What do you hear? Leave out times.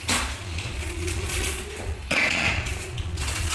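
Hands rustling and crunching the plastic wrapped around a potted plant's soil, with scattered clicks and crackles over a low steady hum.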